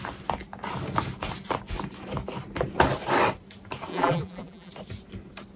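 A needle and waxed thread being pulled through pre-punched stitching holes in leather during hand-sewing: a few faint scratchy pulls of thread, with small clicks and rustles in between.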